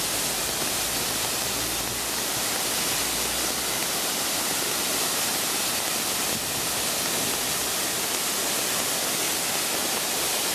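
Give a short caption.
Rain-fed runoff pouring down a small rocky waterfall: a steady rush of falling water.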